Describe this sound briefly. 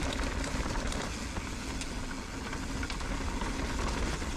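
Mountain bike descending a dirt singletrack: wind rushing over the helmet-camera microphone and tyres rolling on dirt, with frequent rattles and knocks from the bike over bumps.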